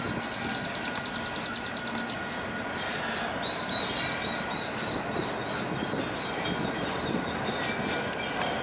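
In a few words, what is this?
freight train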